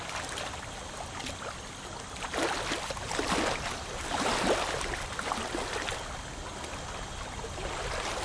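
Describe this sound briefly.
Ultrasonic dental scaler working along lower front teeth to strip black smoker's tartar, its water spray hissing steadily with wet sucking and splashing from the suction.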